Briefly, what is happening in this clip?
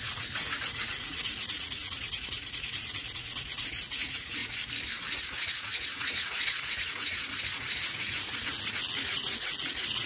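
Abrasive paper rubbed rapidly back and forth along the steel blade of an old P.S. & W. Co. drawknife, cleaning up the blade's surface.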